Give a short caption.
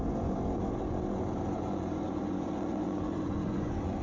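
Yamaha DT 125's two-stroke single-cylinder engine running at a steady speed.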